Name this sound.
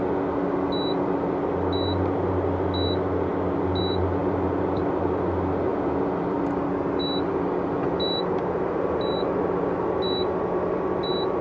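induction cooktop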